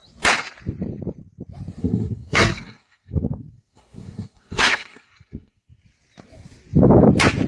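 Hand-made bird-scaring rope whip, tipped with plastic threads, cracking four times about two seconds apart as it is swung and snapped.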